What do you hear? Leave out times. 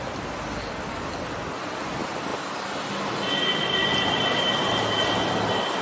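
Steady rushing noise of a bicycle ride through city traffic under a flyover: wind on the microphone and passing road traffic.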